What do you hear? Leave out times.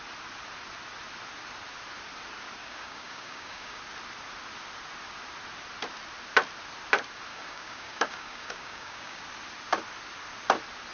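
Hammer blows on timber in a wooden roof frame.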